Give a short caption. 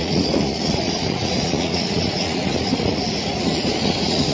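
Steady rumbling wind noise on the microphone, with no distinct events.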